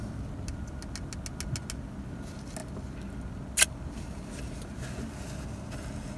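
Car engine idling: a steady low rumble heard inside the cabin. A few light clicks come about a second in, and one sharper click about three and a half seconds in.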